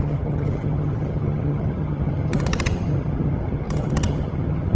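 Handheld laser welding gun firing into a metal plate in short bursts of rapid pulses, each burst a quick crackling rattle lasting under half a second, about two and a half seconds in, again about four seconds in, and once more at the very end, over a steady background hum.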